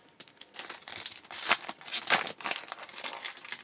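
Silver foil trading-card pack wrapper being crinkled and torn open by hand: a run of irregular crackles, loudest about halfway through.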